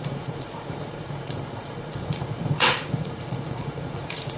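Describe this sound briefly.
Wood fire in a fireplace crackling, with irregular sharp pops and snaps.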